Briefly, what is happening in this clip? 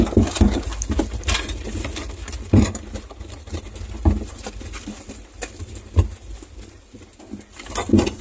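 Rabbits scuffling on a hay-strewn hutch floor: paws pattering and hay rustling in irregular short bursts as the buck goes after the doe to mount her.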